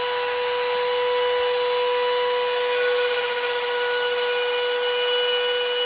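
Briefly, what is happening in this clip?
Router in a binding-channel jig switched on and spinning up to a steady high whine, cutting a test cut in the edge of a guitar top.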